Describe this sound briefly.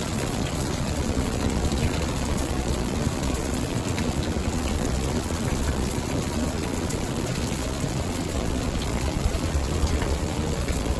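Heavy rain pouring down steadily, with thunder rumbling.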